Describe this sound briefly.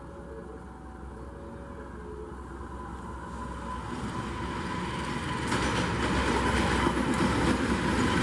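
Diesel-hauled passenger train passing straight through a station without stopping.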